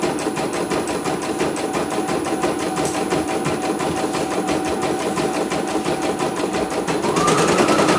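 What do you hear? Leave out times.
CNY computerized embroidery machine stitching a design into hooped fabric, its needle running in a fast, steady rhythm over a motor hum.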